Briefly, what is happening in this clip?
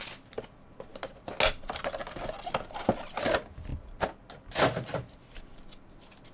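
Shrink-wrap and cardboard handling on a Panini Spectra trading card box.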